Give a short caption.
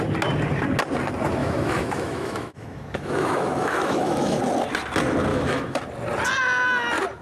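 Skateboard wheels rolling on concrete, with repeated sharp clacks of the board hitting the ground.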